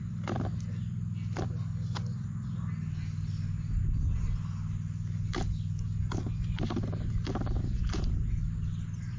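Australian magpie's beak pecking into a plastic tray of mealworms and bran, making sharp separate clicks every second or so, several close together in the second half, over a steady low hum.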